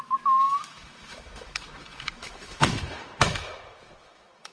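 Two shotgun shots about half a second apart, each loud and sharp with a ringing tail, fired at a flushed woodcock. They follow a short whistled run of high pips that ends in a longer note.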